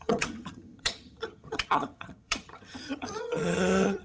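Hard laughter broken by a run of sharp clicks, about one every half second to second, with a longer drawn-out voice sound near the end.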